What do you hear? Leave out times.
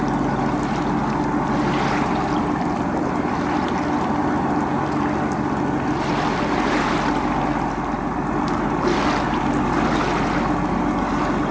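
Engine of a moored high-speed passenger boat idling steadily, with water splashing from its stern outlets into the harbour.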